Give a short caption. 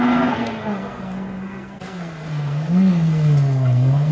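Rally cars, Peugeot 106s among them, driven flat out on a gravel stage: the four-cylinder engines rev hard, the pitch climbing through each gear and dropping at every shift and lift, and swooping up and down through the corners. Tyres scrabble and skid on the loose gravel.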